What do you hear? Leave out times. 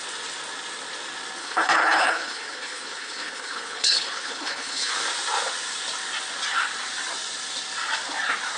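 Boiled whole mung dal being stirred into a frying masala in a pot with a metal spoon: a steady sizzle.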